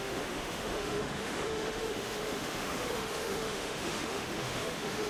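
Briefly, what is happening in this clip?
Steady rush of wind and surf, with the drone of outboard engines on fast-running center-console boats underneath, drifting up and down in pitch as the boats pass.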